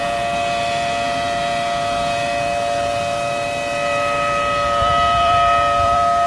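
Outdoor tornado warning siren holding a steady wail, several tones sounding together as a chord, growing a little louder about four and a half seconds in.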